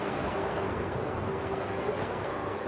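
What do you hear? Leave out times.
Steady rushing water noise, even throughout, with faint regular ticks high in the sound.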